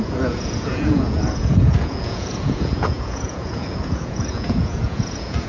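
Insect, cricket-like, chirping in short high pulses that repeat a few times a second, over low thuds of walking and handling, the loudest about one and a half seconds in.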